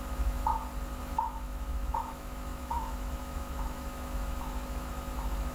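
Steady low electrical hum and background noise from the recording setup, with a faint short chirp repeating about every three quarters of a second.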